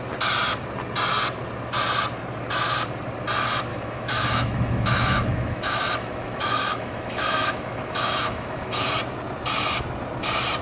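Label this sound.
backup alarm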